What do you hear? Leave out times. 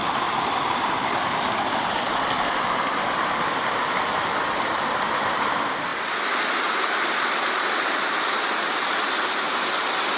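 Small waterfall cascading over mossy rocks: a steady rush of water whose tone shifts abruptly several times.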